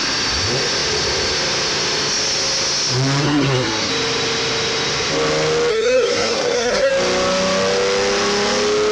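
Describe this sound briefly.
Infiniti G35's 3.5-litre V6 being run on a chassis dyno: a few short throttle blips.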